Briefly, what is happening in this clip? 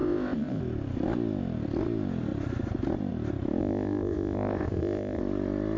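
Pitbike engine revving up and down over and over as it is ridden along a dirt track, its pitch rising and falling with each burst of throttle and shift.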